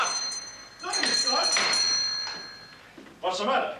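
A doorbell rung twice, its high ringing tones holding on and fading away; nobody answers it.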